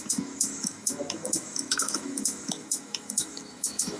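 Light, irregular clicking at a computer, several clicks a second, as charts are clicked through and changed.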